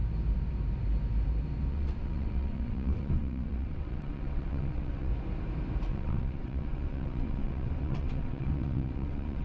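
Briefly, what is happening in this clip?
TTC streetcar running on its rails, heard on board: a steady low rumble with a faint steady high tone over it, and scattered clicks and knocks.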